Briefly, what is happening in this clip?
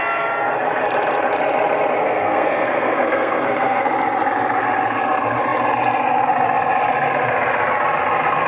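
DCC sound decoder in an HO-scale model of an NSWGR 43 class diesel locomotive, playing through two small megabass speakers.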